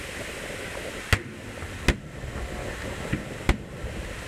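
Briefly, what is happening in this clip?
Fireworks shells bursting: about eleven sharp booms at uneven intervals, over steady background noise of crowd and surf.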